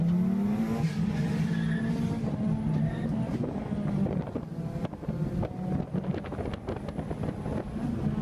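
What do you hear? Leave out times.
Turbocharged Honda Civic engine heard from inside its cabin, revving hard in repeated pulls, its pitch climbing and dropping back at each shift, with wind and road rush; the uploader says the Civic's clutch was slipping.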